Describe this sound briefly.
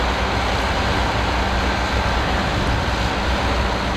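Fendt 724 tractor's six-cylinder diesel engine running steadily under load as it pulls a six-furrow plough through the field.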